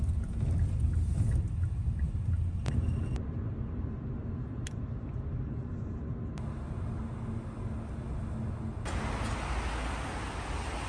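Steady low road rumble heard from inside a moving car. About eight and a half seconds in it gives way to the broader noise of traffic passing on a busy road.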